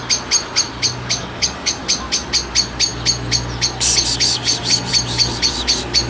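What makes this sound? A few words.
chirping animal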